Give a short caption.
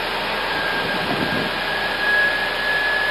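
Steady rush of airflow and systems noise on an Airbus A319 flight deck during the approach.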